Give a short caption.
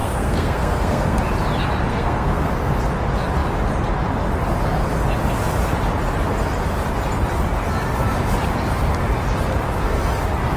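Steady outdoor city background noise, a low rumble of traffic and wind with no distinct events.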